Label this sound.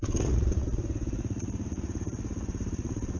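motorcycle engine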